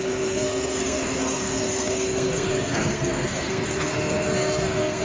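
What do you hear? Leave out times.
Toilet paper roll production line running at speed: a steady, dense machine noise with a low hum and a thin high whine over it.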